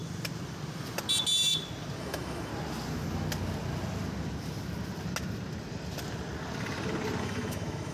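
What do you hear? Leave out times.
Road traffic running steadily.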